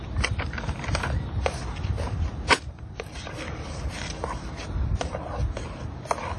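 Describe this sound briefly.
A utensil scraping and clicking irregularly against a metal camping pot as instant mashed potato flakes are stirred into hot water.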